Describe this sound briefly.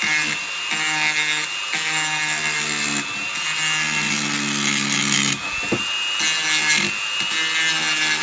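Electric Dremel rotary tool with a grinding-stone bit sanding the inside curves of a pine toy car body: a steady high motor whine over a gritty grinding hiss, its pitch sagging as the bit bites into the wood.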